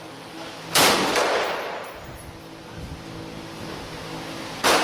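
Two rifle shots from a scoped Rock River Arms LAR-15 AR-15-type varmint rifle, about four seconds apart, each sharp crack trailing off in a short echo.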